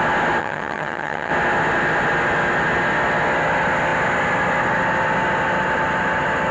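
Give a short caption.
Diesel-engined mobile rice huller running steadily while milling paddy, a loud, even mechanical drone with a constant whine on top.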